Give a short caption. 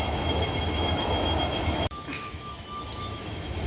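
Passenger lift running.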